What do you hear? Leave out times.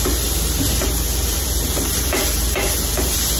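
Silicone spatula stirring and breaking up crumbled chhena in a nonstick frying pan over a low flame.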